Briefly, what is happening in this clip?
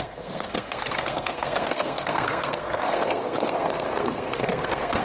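Skateboard wheels rolling over pavement and concrete, with many sharp clacks of the board striking the ground.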